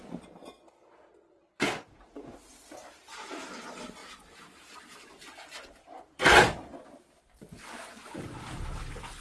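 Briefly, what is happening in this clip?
Hand building work with wet cement: a series of knocks.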